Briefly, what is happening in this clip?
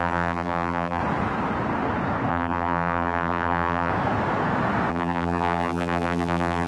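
Steady road and traffic noise.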